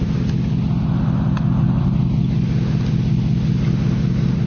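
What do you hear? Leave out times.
A vehicle's engine idling with a steady, even hum. A few brief, higher wavering sounds come over it now and then.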